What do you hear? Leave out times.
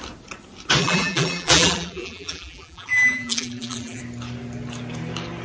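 Handling noises and knocks.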